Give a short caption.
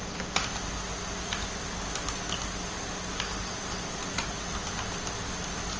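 Computer keyboard keystrokes clicking, scattered and irregular.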